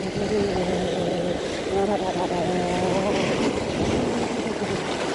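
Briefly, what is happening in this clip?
Waves breaking and washing over breakwater rocks: a loud, steady rush of surf, with a faint wavering pitched hum underneath.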